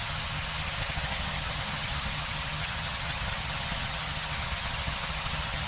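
Steady hiss with a low electrical hum from an open microphone and sound-system line that nobody is speaking into.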